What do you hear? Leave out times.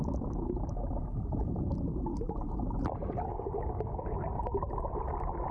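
Underwater sound picked up by a GoPro Hero5 Black held under a flowing river.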